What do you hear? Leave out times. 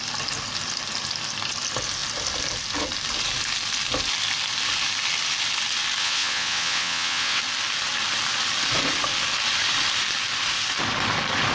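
A spoon stirring sauce in a glass measuring jug, clinking against the glass in a quickening rhythm.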